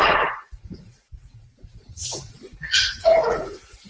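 A paper towel rustling and crinkling as it is lifted off a bowl and put down, in a few short bursts.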